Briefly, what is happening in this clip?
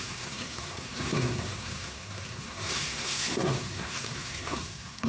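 Wooden spatula stirring and scraping through coconut milk with minced pork and canned fish sizzling in a nonstick wok.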